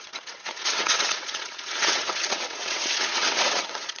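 Crinkling of a large clear plastic bag and the foil snack packets inside it as they are shaken out onto the grass. It starts about a second in and lasts until shortly before the end.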